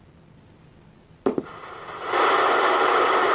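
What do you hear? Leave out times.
Static hiss from a Galaxy DX 33 HML CB radio's speaker as it receives.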